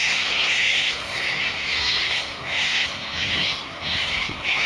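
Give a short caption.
Sulphur-crested cockatoos screeching.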